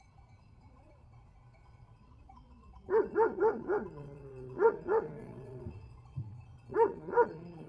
Epar.Od. Chanion - Sougias, Kandanos Selinos 730 09, Greece - sheep bells and dogs
just before evening, the dogs barks mix with the sheep's bells and baa's in this rural beautiful mountain side. (44,100 16 bit Roland R-05 stereo rec)